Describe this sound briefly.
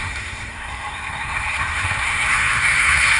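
Wind buffeting the microphone during a tandem skydive descent: a loud, rushing noise with a rumble beneath.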